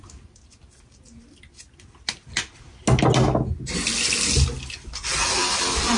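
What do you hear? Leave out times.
A few light clicks and a loud rustling knock from handling near the microphone.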